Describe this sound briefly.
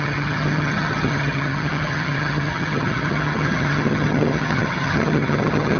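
Four-cylinder diesel engine of a Shibaura V52F 52-horsepower four-wheel-drive tractor running steadily under load as it tills a wet rice paddy. The sound grows gradually louder.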